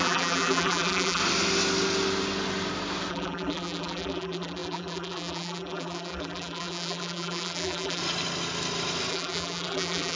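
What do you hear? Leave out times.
A motor vehicle passing by.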